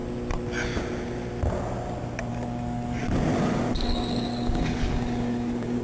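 A steady low hum under a series of sharp knocks, with the loudest knock about two and a half seconds in and a thin high tone for about a second just after.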